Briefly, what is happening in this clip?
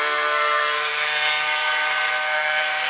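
An electric woodworking power tool cutting or working pine boards.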